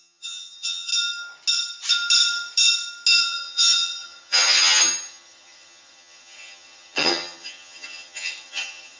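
A small ringing object, metal or glass, struck about ten times in quick succession, each hit ringing at the same clear pitch. This is followed by a short rushing noise and a single dull knock.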